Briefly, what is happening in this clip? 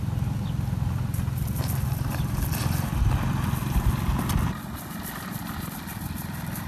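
Cast net being lifted and shaken out over a woven plastic sack.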